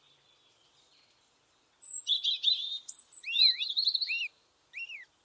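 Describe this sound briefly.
Songbirds singing in a mixed chorus of chirps, short whistled phrases and trills.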